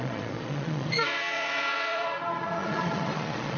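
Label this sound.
train horn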